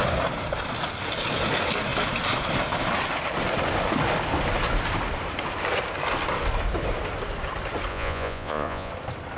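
Timber and masonry debris crashing and clattering down as an excavator pulls a building apart: a dense rattling crash that starts suddenly and goes on with many sharp impacts, easing a little near the end.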